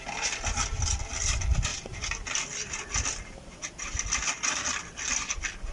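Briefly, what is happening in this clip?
Cat eating from a metal bowl: quick, irregular crunching and clicking as it chews.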